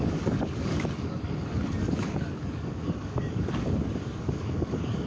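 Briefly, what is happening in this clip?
Passenger bus running along a road, heard from inside a seat by an open window: a steady engine and road rumble with wind rushing in.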